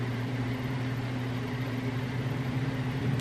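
Steady room tone: a low electrical-sounding hum with a soft hiss, with a couple of faint clicks near the end.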